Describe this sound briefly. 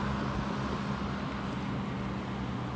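A vehicle engine running steadily: a constant low hum over an even background noise.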